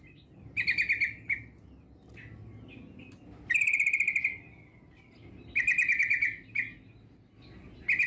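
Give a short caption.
Yellow-vented bulbul (trucukan) singing.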